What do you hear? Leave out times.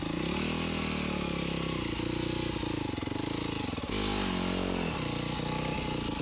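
Yamaha dirt bike engine running with several short throttle blips that rise and fall as the bike is pushed up a rock step.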